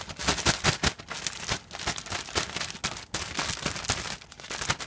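Plastic bag being shaken with flour and oyster mushroom pieces inside, giving a fast, irregular run of crinkling rustles.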